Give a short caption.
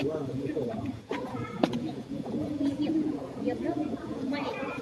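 People talking quietly, with a bird calling and a few sharp clicks.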